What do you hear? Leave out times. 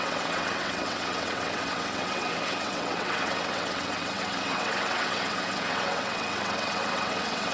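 Brantly B-2B helicopter's Lycoming piston engine running steadily on the ground at low power with the rotors turning, during a slow start-up before lift-off.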